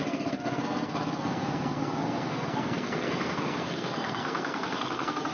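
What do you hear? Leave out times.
A small engine idling steadily close by, with a fast, even pulse, over the general noise of a busy market.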